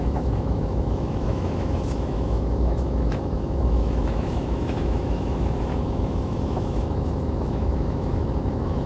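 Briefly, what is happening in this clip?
Steady low rumble of outdoor background noise.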